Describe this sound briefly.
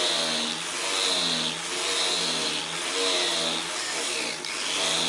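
Electric angle grinder with a sanding disc grinding a wooden axe handle blank to shape. The motor runs continuously, its pitch dipping and recovering over and over as the wood is pressed against the disc and eased off.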